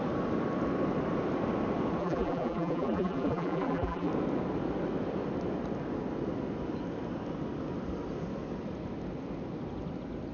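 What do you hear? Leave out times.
Four JetsMunt M166 model jet turbines on a 1/13-scale RC Airbus A380 running at taxi power as it rolls along the runway: a steady rush with a thin whine that fades as the aircraft moves away.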